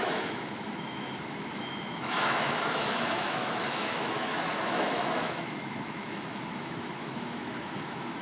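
Aerial ladder fire truck's engine and pump running steadily to feed the ladder's water stream. A steady rushing roar grows louder for about three seconds in the middle.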